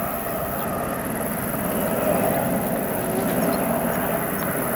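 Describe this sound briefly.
Distant Eurocopter EC120 helicopter in flight: a steady drone.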